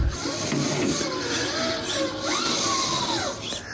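Redcat Gen 8 V2 RC crawler's electric motor and gear drivetrain whining, the pitch rising and falling as it crawls down off a brick pile under changing throttle. The whine is the noisy gear sound the owner calls just a characteristic of these trucks.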